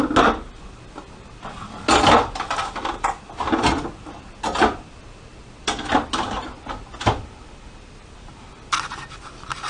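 Plastic freezer trays and bins being handled in a refrigerator freezer: a series of scattered sharp knocks and clatters, with a brief scraping slide near the end.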